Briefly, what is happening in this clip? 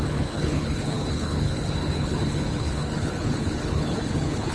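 Bedding production-line machinery laying fibre wadding onto a conveyor, running steadily: a constant drone with a strong low hum and a faint high whine.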